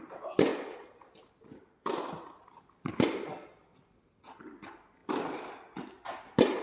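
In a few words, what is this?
tennis ball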